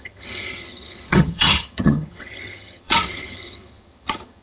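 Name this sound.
water tap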